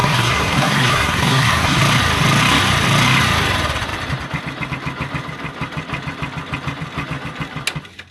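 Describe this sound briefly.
Kawasaki Bajaj 125 motorcycle's single-cylinder engine running just after being started on a test run after refitting the cleaned air filter.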